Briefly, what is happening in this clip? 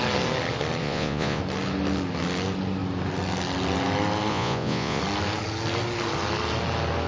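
Several gutted front-wheel-drive demolition derby cars revving hard, their engine pitches rising and falling over one another, with repeated metal crash impacts as they ram each other.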